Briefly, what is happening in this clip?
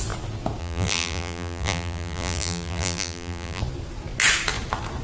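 Stiff clear plastic blister packaging cracking and snapping as it is bent and pulled by hand, resisting being opened. Irregular sharp cracks throughout.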